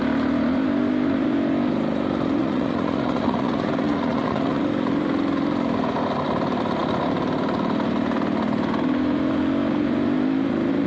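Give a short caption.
Dirt bike engine running while the bike is ridden, its note wavering up and down with the throttle.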